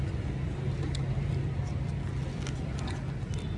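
Steady low background hum with a constant noise haze, broken by a few small sharp clicks.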